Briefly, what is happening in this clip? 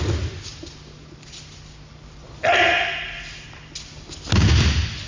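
Two aikido throws on gym mats. Each begins with a sharp burst that echoes in the hall as the attack is met.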